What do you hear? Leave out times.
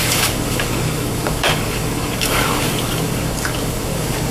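Metal fork clinking and scraping on a dinner plate during a meal, in scattered short clicks.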